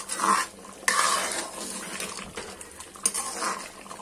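Metal spoon stirring and scraping through thick, simmering mango-and-jaggery chutney in a metal pan, in a few uneven strokes.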